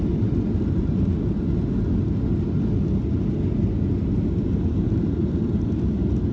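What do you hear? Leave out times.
Cabin of a Boeing 737 during the landing rollout: a loud, steady low rumble of the jet's engines and wheels on the runway.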